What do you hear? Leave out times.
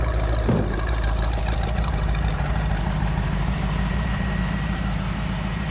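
Chevrolet 350 small-block V8 idling steadily through its exhaust pipes.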